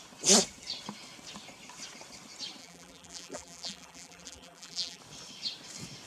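A puppy and a dog scuffling in dry grass: scattered rustling and light scratchy ticks, with one short, louder sound about half a second in.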